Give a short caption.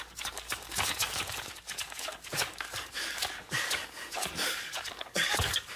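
A small cardboard box shaken and worked upside down by hand to free an item stuck inside: quick rattling, clicking and scraping of card.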